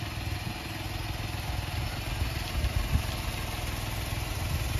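Daihatsu Tanto kei car's small three-cylinder engine idling steadily.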